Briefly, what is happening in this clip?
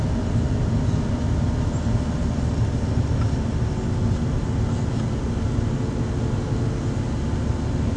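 A car driving, heard from inside the cabin: a steady low drone of engine and tyre noise with a faint engine hum that drifts slightly in pitch.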